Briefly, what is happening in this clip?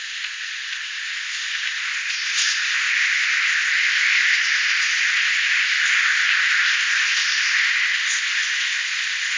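Sparrows and dark-eyed juncos foraging on birdseed over gravel: scattered light clicks of pecking over a steady faint hiss, with a few brief high chirps.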